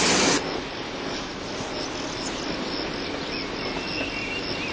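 Rushing noise of a passing electric railcar cuts off abruptly about half a second in. Then come crickets chirping, an even high chirp a few times a second, over faint background noise.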